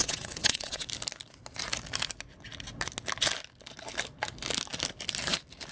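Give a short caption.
Foil wrapper of a Panini Threads trading card pack crinkling and tearing as it is torn open by hand, in irregular crackles.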